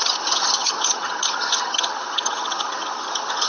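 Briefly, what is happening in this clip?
Red squirrel eating sunflower seeds on a feeder tray: irregular sharp clicks and crunches as it nibbles and cracks the shells, coming in quick clusters.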